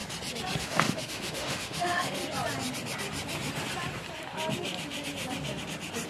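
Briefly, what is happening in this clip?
Felt-tip marker scratching on notebook paper in quick back-and-forth strokes as an area is coloured in.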